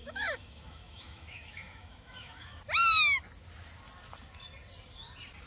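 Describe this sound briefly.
Rose-ringed (Indian ringneck) parakeets calling. First come a few single harsh calls that fall in pitch.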